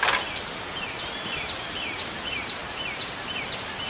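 A bird singing a rapid series of short falling whistles over steady outdoor background hiss. A sharp knock and a brief scrape come right at the start.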